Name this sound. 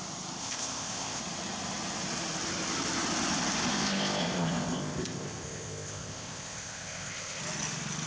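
traffic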